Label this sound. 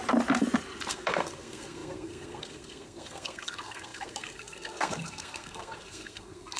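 pouring water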